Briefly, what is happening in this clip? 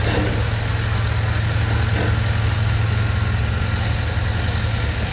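Small crawler bulldozer's diesel engine running steadily while the machine moves and pushes sand, a continuous low drone.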